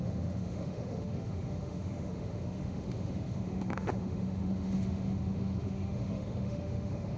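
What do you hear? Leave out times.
Steady engine and tyre drone of a car driving along the highway, heard from inside the car.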